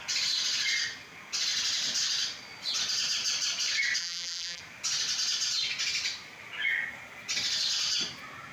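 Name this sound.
house sparrow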